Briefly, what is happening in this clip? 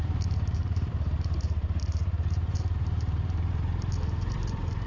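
Motorcycle running steadily along a road under a heavy low rumble, its engine note drifting up and down, with scattered light clattering.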